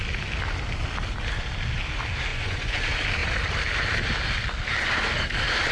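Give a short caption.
Wind buffeting the microphone of a rider's camera on a mountain bike moving along a dry dirt singletrack, with the knobby tyres rolling over dirt and gravel. The noise is loud and steady throughout.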